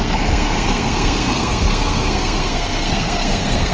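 4WD ute's engine running steadily at low revs as it is eased through a slow turn on soft sand.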